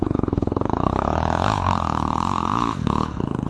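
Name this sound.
dirt bike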